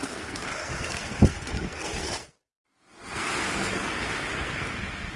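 Steady rushing outdoor noise with one loud low thump about one and a half seconds in, then a short silence, then sea surf washing onto a beach as a steady rush.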